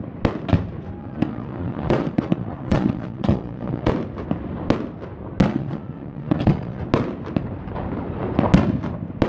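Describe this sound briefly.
Aerial fireworks display.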